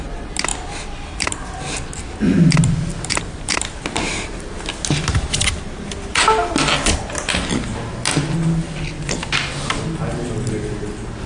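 Computer mouse clicking: a dozen or so short, sharp clicks spaced irregularly, sometimes two or three in quick succession.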